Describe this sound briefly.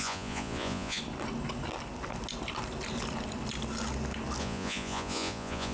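Close-up chewing of a mouthful of grilled pork-neck nam tok salad, with frequent irregular crunches and wet mouth clicks, over a low steady hum.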